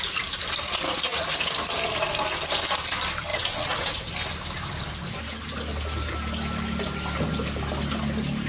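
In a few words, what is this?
water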